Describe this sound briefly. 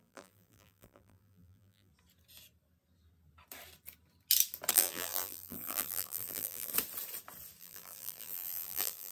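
Clear plastic wrap being torn and pulled off a cardboard box, crinkling.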